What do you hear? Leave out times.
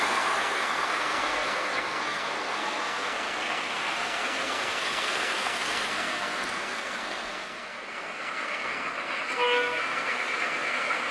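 Fire engines and an ambulance driving past one after another, their engines running under load.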